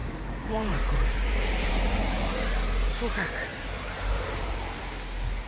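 A car passing on a wet road: tyre hiss on the wet surface swells from about a second in and fades away towards the end, over a low rumble.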